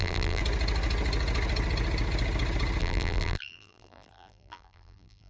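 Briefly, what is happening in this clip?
Massey Ferguson tractor engine running steadily under load while it drags an aviary on a chain.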